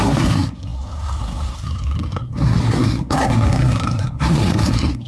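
Lion roaring: a run of deep, rough roars, each about a second long, with brief pauses between them.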